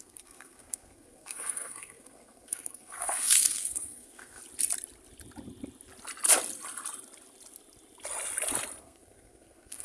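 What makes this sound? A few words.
water splash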